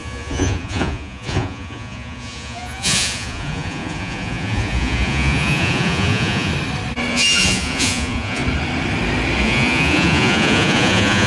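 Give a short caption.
Recycling carts being tipped into a McNeilus rear loader's hopper, with repeated clattering and banging of loose recyclables over the running Mack LR diesel.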